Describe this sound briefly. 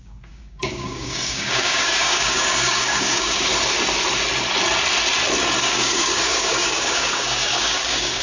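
Crane Plumbing toilet flushing.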